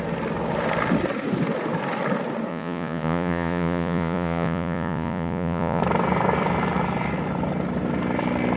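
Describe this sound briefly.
Bell 412 twin-engine, four-bladed utility helicopter flying overhead: steady rotor and turbine noise.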